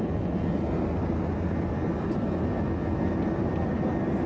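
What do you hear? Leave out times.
Jet airliner engines at takeoff thrust heard from inside the passenger cabin: a steady loud rush with thin steady whining tones, through the takeoff roll and into the climb.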